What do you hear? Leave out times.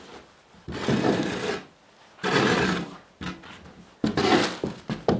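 A broom sweeping a concrete floor in repeated strokes.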